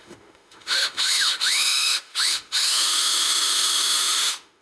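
Cordless drill boring out a damaged exhaust bolt hole in a small engine to the drill size for a 5/16-18 Heli-Coil insert. It gives several short trigger pulses, each spinning up and winding down, then one steady run of about two seconds that stops shortly before the end.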